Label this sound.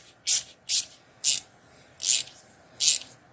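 ratchet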